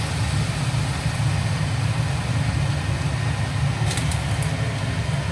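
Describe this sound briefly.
A steady low rumble in the kitchen while a large pot of rice and meat broth heats toward the boil on the hob.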